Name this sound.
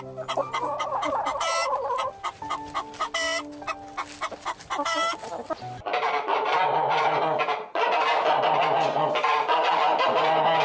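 duck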